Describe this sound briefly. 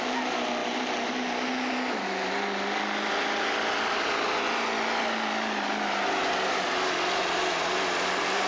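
Duramax 6.6-litre V8 turbodiesel in a Chevrolet Silverado pulling a weight-transfer sled under heavy load, blowing black smoke. The loud engine note sits over a dense rushing noise.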